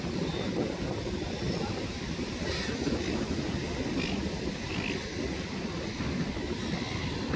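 Steady wind rumbling on the microphone over the wash of beach surf. A few faint, short, high calls of silver gulls come through around the middle.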